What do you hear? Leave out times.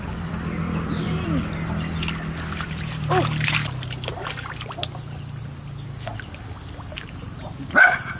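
Hands sloshing and splashing in shallow muddy water while groping for fish, with soft scattered splashes.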